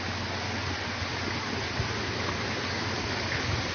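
Steady rush of water from a small waterfall and stream.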